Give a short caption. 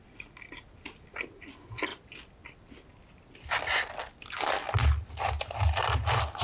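Close-miked eating sounds: chewing and biting on a cheeseburger and chicken nuggets, heard as scattered short clicks and soft thumps.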